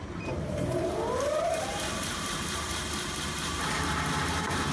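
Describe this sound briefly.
Automatic band saw log-cutting machine for toilet paper and kitchen towel rolls: a quiet hum.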